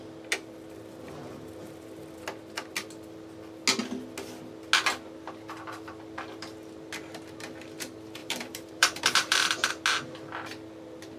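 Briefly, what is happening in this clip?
Scattered clicks, taps and clatter of a steel screwdriver against the metal chassis and plastic parts of a laser printer being taken apart.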